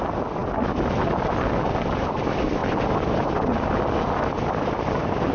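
Wind rushing over the microphone of a camera held out of a moving passenger train's window, over the steady running noise of the train.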